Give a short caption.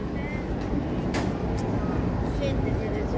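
Busy outdoor ambience: people talking in the background over a steady low rumble.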